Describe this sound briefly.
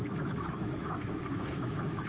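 Steady rush of water and spray along a Hobie 18 catamaran's hulls sailing at about 14 to 16 mph, mixed with loud wind noise on the microphone.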